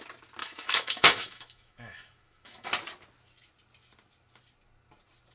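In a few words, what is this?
plastic packaging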